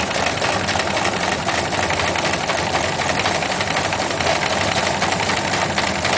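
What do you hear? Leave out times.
Gauge 1 live-steam model of an LMS Duchess locomotive, twin-cylinder and gas-fired, running on the spot: a steady, rapid stream of exhaust beats with steam hiss.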